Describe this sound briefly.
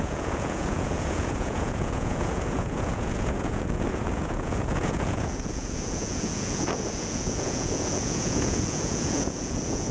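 Skydiving freefall wind rushing over a GoPro camera's microphone: a loud, steady rush of noise.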